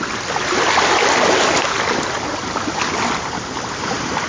lake Juodieji Lakajai, Lithuania
strong wind howling. the microphones hidden in the grass at the lake.